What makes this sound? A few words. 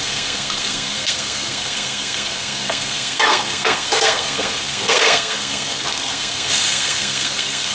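wok stirring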